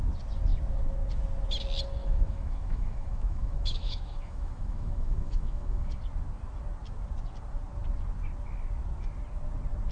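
Partridges giving short high calls, the clearest about two seconds and four seconds in, over a steady low rumble.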